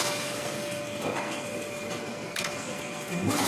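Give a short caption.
Hand-tool work on boot parts: irregular small clicks and scrapes from a pick worked along a worn sole's stitched welt. After a cut, a knife scrapes and cuts small black pieces against a stone countertop, over a steady background hum.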